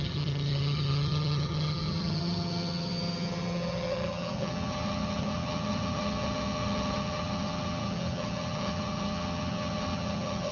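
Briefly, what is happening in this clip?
Electric Align T-Rex 500 RC helicopter heard from a camera mounted on it.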